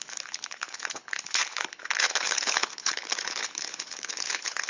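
Plastic packaging crinkling and rustling in the hands as it is opened, a steady run of irregular small crackles.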